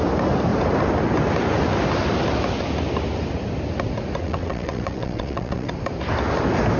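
Drumsticks tapping a drum practice pad in an even run of strokes, playing inverted paradiddle-diddles (right-left-left-right-right-left), stopping about two-thirds of the way through. Steady wind and surf noise lies under the strokes and is the louder sound.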